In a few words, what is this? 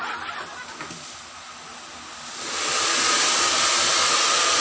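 hair dryer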